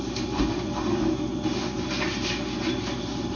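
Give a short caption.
Cloth wiping kitchen appliance surfaces: soft rubbing and handling noises.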